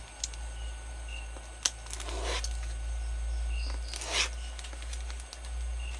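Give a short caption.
Packing tape on a cardboard parcel being picked at and slit with a small pointed tool, giving a few sharp scrapes and crackles.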